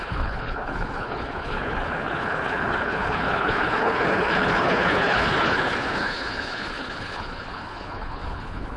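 A vehicle passing by on a snowy street: a steady rush of tyre and engine noise swells to a peak about five seconds in, then fades away.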